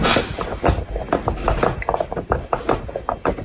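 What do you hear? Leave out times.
Hand screwdriver turning screws into a plastic case.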